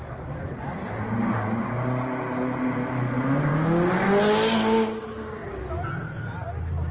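Sports car engine revving as the car accelerates past, its pitch climbing for about three seconds to the loudest point and then cutting off suddenly as the throttle is lifted, about five seconds in.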